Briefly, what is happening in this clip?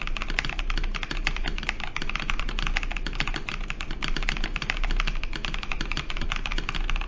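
Continuous typing on a KBD67 Lite R2 mechanical keyboard built with a polycarbonate plate, full foam, Holy Boba tactile switches lubed with Tribosys 3203, and PBT keycaps: a dense, even run of keystrokes with no pauses.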